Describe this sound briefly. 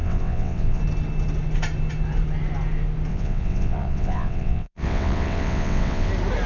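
Steady drone inside a moving bus, engine and road noise with a constant low hum, and faint voices of passengers in the background.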